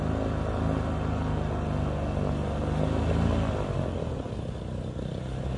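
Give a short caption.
Paramotor's single-cylinder two-stroke engine running at low throttle as the pilot comes in to land.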